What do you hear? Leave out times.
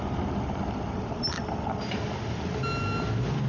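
Ford F-150's 5.0 L V8 running as the pickup drives slowly across gravel.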